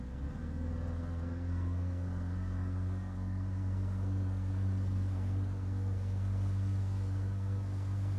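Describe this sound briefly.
Surf and wind noise.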